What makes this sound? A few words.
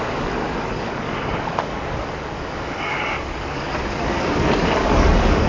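wind and surf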